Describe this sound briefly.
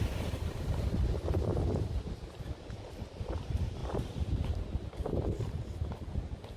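Outdoor street ambience while walking: footsteps on a sidewalk and wind on the microphone.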